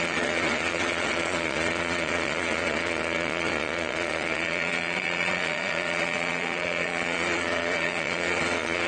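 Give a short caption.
Small two-stroke brushcutter engine running steadily, driving a sanding disc fitted in a drill chuck on its output shaft.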